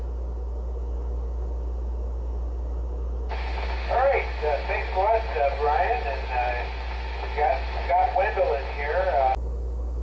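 A man's voice received over an amateur radio transceiver's speaker, thin and narrow-sounding, coming in about three and a half seconds in and cutting off abruptly just before the end as the other station unkeys. Under it and before it runs a low steady hum.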